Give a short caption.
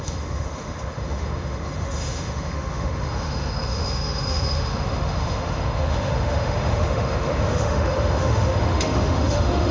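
Diesel-hauled freight train approaching with its engine running steadily.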